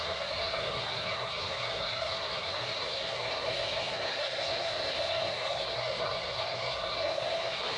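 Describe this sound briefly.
Handheld hair dryer running steadily as it blow-dries a person's hair: a loud, even rush of blown air without a break.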